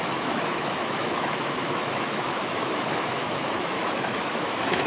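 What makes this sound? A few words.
stream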